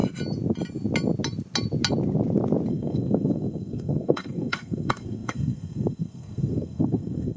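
A small metal hand pick striking and scraping stony dirt, giving sharp metallic clinks in two runs, each a handful of quick strikes, over a steady low rumble.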